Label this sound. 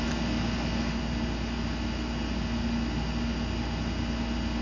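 machine hum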